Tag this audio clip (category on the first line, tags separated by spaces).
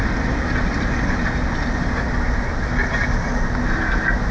Soundscapes > Nature
phenological-recording artistic-intervention field-recording nature weather-data Dendrophone alice-holt-forest soundscape sound-installation raspberry-pi modified-soundscape data-to-sound natural-soundscape